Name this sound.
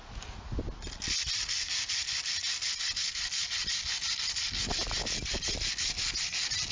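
wire brush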